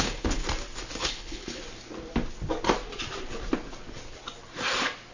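Plastic shrink wrap crinkling and tearing as it is stripped by hand from a cardboard box, a dense run of crackles, with a brief rustling scrape about four and a half seconds in as the box is handled.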